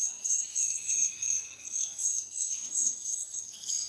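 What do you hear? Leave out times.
Canary nestlings about 20 days old begging for food with rapid, high-pitched chirping.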